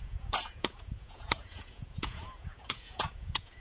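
Hoes chopping into dry, stony soil: sharp, irregular strikes, two or three a second.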